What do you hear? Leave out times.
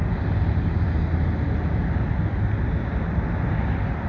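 Engine running steadily, a low even hum with no clear revving or gear changes.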